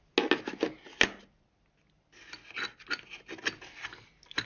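Metal adapter fittings and a bent metal filler tube from a transmission oil filler kit being handled in a hard plastic carrying case: clicks and scraping of metal on plastic. A short burst with one sharp click, a pause of about a second, then steady scraping and clicking.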